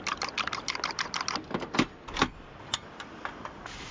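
A fork beating eggs in a ceramic bowl: quick clinks of metal on the bowl, about seven a second, then a few slower, louder knocks. Near the end, panko breadcrumbs poured from a bag onto a plate give a soft hiss.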